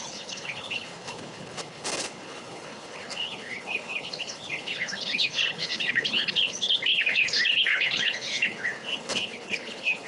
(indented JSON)
{
  "title": "tondatei.de: rheindelta, fussach, vogelreservat",
  "description": "vogelgezwitscher, vogelgesang, schiff",
  "latitude": "47.50",
  "longitude": "9.67",
  "altitude": "396",
  "timezone": "Europe/Berlin"
}